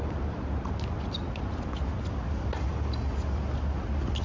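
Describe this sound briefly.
Tennis serve and rally on an outdoor hard court.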